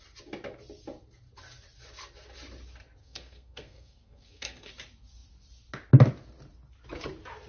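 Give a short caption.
Screwdriver and small metal parts being worked on the motor housing of a cut-off saw: scattered clicks, light knocks and scraping.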